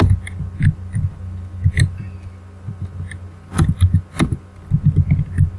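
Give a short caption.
Irregular taps and clicks of a computer keyboard and mouse while code is edited, with a few stronger clicks and soft low thumps, over a steady low hum.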